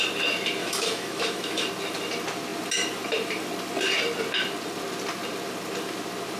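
A spatula scraping out a jar of Alfredo sauce and knocking against the jar and skillet, with scattered clinks.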